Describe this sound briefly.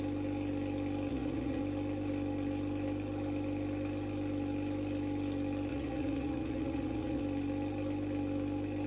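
2020 Toyota Supra's turbocharged 3.0-litre inline-six idling steadily through a catless AMS downpipe and the stock exhaust, still warming up after a cold start; the catless downpipe gives it a deeper note.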